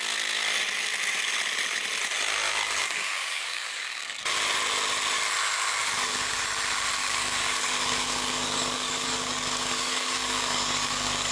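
Kobalt reciprocating saw running, its blade cutting through the nails between a board and the framing. The saw eases off briefly about three and a half seconds in, then runs steadily again.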